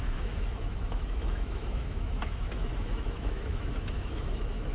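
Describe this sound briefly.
Narrow-gauge forest railway train hauled by a DL-41 diesel locomotive, running steadily with a constant low rumble and irregular clicks of the wheels on the track.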